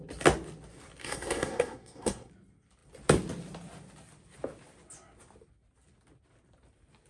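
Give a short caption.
Cardboard box and packing tape being cut and pried open with a box cutter.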